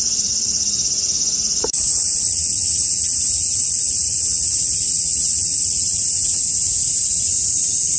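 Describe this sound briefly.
Steady, high-pitched shrilling of a summer insect chorus.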